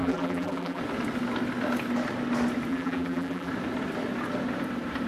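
1850s New Haven lathe running under belt drive from a line shaft, its flat belt, cone pulley and back gears turning: a steady mechanical whir with an even hum and light ticking.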